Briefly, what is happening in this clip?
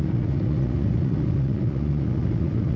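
Steady cabin noise of a Boeing 737 rolling on the ground: jet engines running with a low, even rumble and a faint steady whine.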